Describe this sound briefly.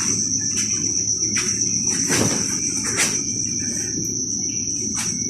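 A cricket's steady high-pitched trill, unbroken throughout, over a low hum of room noise, with a few short knocks from someone moving about.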